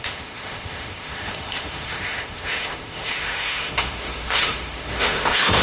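A cardboard template being worked on a sheet of ABS plastic: a sharp click just after the start, faint scratching of a pen marking it out, and a louder rustling scrape near the end as the template is lifted.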